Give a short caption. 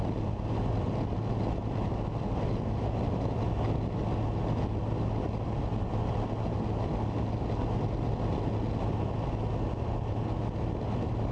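Deutz-Fahr Agrotron 115 MK3 tractor's 4.8-litre Deutz BF6M 1012 EC six-cylinder diesel running steadily at road speed, with a constant low drone.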